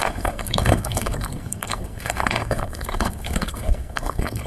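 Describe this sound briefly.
Dog chewing and crunching a snack, in irregular bites with a few louder crunches, over a faint low hum.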